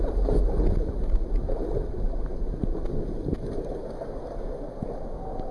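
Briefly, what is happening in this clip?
Creek water sloshing and gurgling around a swimmer, with a low rumble of water buffeting the microphone at the surface.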